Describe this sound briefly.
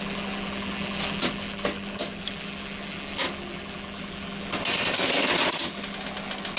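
Meccano marble machine running: a steady motor hum under its turning gears and chains, with scattered sharp clicks.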